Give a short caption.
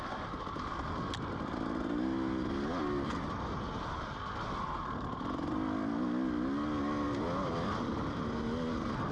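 KTM 300 two-stroke enduro dirt bike under way, the engine repeatedly revving up and dropping back as the rider works the throttle over the trail.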